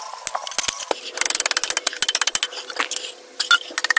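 Rapid, evenly spaced ratcheting clicks, about ten a second, in two runs: one of about a second near the start, and a louder one that begins near the end. This is a hand ratchet being worked during piston installation.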